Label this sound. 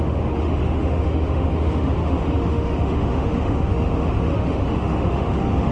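diesel locomotive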